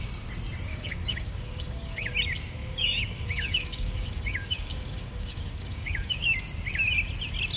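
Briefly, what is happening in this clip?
Crickets chirping in a rapid, even pulse, with small birds chirping in short bursts, over a steady low rumble.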